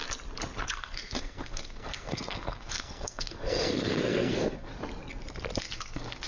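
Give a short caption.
Shells of boiled eggs being cracked and peeled by hand, a steady run of small crackling clicks, mixed with biting and chewing.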